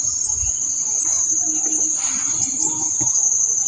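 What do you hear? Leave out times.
Insect trill: one steady, high-pitched, unbroken tone.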